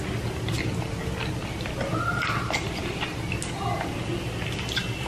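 A person chewing and biting into tacos close to the microphone, with scattered sharp mouth clicks over a steady low hum.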